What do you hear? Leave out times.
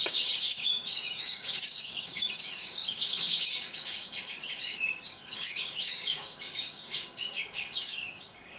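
Small songbirds chirping and twittering, with many short calls overlapping almost without a pause.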